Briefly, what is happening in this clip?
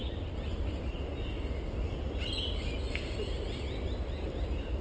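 Outdoor bush ambience: scattered short bird chirps over a low steady rumble.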